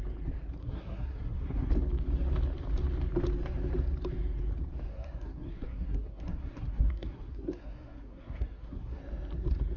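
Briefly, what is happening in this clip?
Mountain bike rolling fast along a dirt singletrack: a steady low rumble of wind on the camera microphone, with tyre noise and scattered rattles and clicks from the bike over the rough trail.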